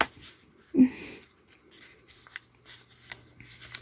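Glossy catalog pages being handled: a few soft clicks and paper rustles, with a brief voiced sound from a person about a second in. Near the end the paper rustle builds as a page begins to turn.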